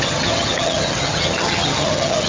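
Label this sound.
rooster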